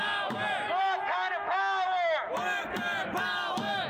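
Protesters shouting a chant at a rally, loud and rhythmic, the voices rising and falling with each repeated phrase.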